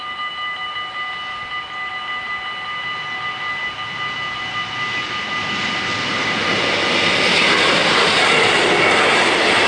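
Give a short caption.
Level-crossing warning bells ringing steadily.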